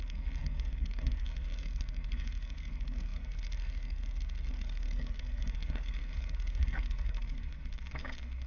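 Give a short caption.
Inflatable boat under way on choppy water: a steady low rumble of its motor and wind on the microphone, with short splashes of water against the hull.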